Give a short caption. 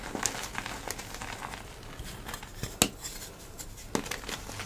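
Crumbled blocks of fresh gym chalk crushed and squeezed in bare hands: a dense, irregular crunching and crackling, with many small sharp snaps, as the chalk breaks down into powder.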